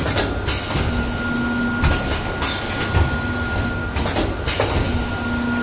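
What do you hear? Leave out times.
A Suba Blankwiser carton blanking machine running, with a steady high whine and a low hum that comes and goes.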